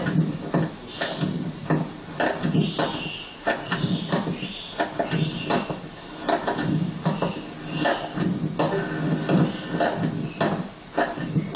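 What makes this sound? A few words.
clicks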